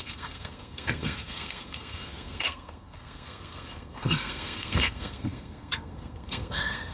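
Scattered metallic clinks and knocks as the Toyota Verso's front drive shaft and its outer CV joint are worked by hand to free them from the wheel hub, with one sharp clink about two and a half seconds in.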